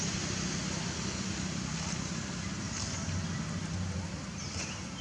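Steady outdoor background noise with a low rumble, with a few faint short chirps and a thin, high steady tone near the end.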